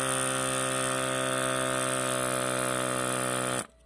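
Portable electric car-tyre inflator (a small air compressor) running steadily while pumping up a bicycle tyre. It is switched off abruptly near the end.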